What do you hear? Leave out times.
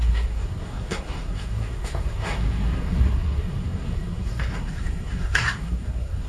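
Metal bicycle chain clinking and rattling as it is handled, a few separate short clatters over a steady low hum.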